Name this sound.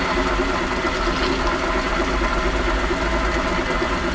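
lathe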